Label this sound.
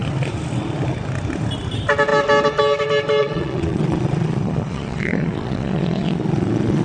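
vehicle horn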